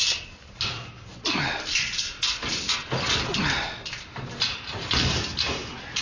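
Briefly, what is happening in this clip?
Irregular knocks, scrapes and thuds as a heavy salvaged item is shoved and wrestled into a vehicle. A man's straining, voice-like grunts are mixed in.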